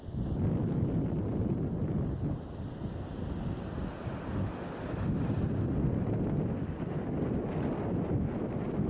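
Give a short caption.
Ocean surf washing onto the beach, with wind rumbling on the microphone.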